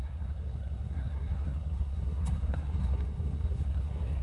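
A 1955 Ford wagon's 272 Y-block V8 running smoothly as the car pulls away at low speed, heard from inside the cabin. A low, steady sound that grows slightly louder.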